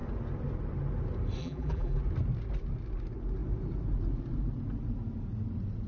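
Steady low rumble of a BMW car's engine and road noise inside the cabin while driving, with a few light clicks between about one and a half and three seconds in.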